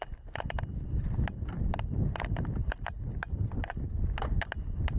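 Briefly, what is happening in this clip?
Mountain bike ridden fast down a rough dirt forest trail: a steady low rumble of tyres on dirt, with constant sharp rattles and knocks as the bike goes over roots and stones.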